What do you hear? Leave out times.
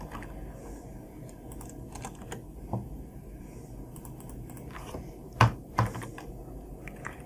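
Computer keyboard typing: scattered, quiet keystroke clicks.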